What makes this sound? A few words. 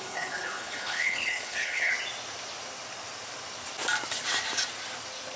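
ambience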